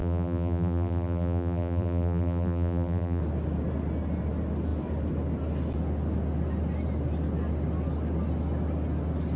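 Steady airliner cabin noise of a Boeing 737 in cruise: a deep, even drone of engines and rushing air. It cuts off suddenly just before the end.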